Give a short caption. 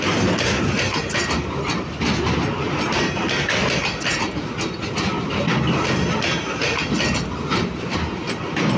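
Heavy coal hopper freight train rolling past close by, its steel wheels clattering over the rail.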